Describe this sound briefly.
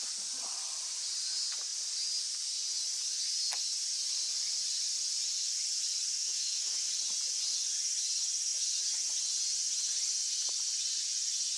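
Steady, shrill chorus of summer insects, with a pulsing texture.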